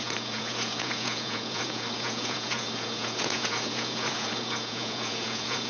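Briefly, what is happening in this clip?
A kitten pouncing and scrabbling on a bed comforter: a light patter and rustle of paws and claws on fabric.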